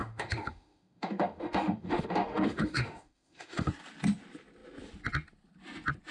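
Clicks and clatter of an adjustable spanner working the compression nut on a toilet cistern's water supply connection to loosen it, with sharp metal-on-metal knocks scattered through.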